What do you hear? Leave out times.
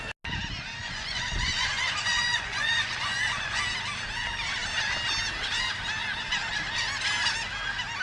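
A dense chorus of many birds calling over one another, a constant stream of short nasal calls.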